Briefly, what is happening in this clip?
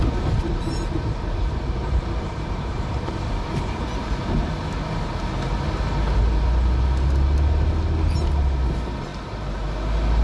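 Alfa Romeo 75 driving in town, heard from inside the cabin: engine rumble with road and tyre noise.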